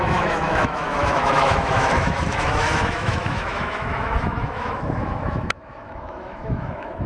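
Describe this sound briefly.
Model jet turbine of a radio-controlled BAe Hawk flying past.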